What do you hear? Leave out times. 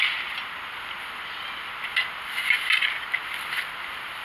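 Garden pitchfork turning a compost pile of dry leaves and cut vines: scattered rustling with a few sharp clicks and knocks.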